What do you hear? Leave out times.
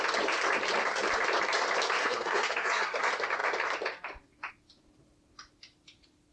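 Small audience clapping.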